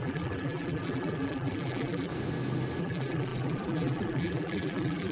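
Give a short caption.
Turbofan jet engines of an RAF C-17 Globemaster III running steadily, a broad rush with faint high whining tones.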